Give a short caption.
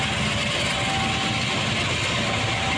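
KAI CC206 diesel-electric locomotive running at low speed as it approaches and passes, hauling passenger coaches, its engine rumble growing slightly louder.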